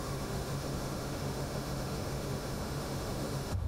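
Steady cabin noise of an aircraft in flight heard from the cockpit: an even hiss of engines and airflow over a low hum. It cuts off abruptly near the end.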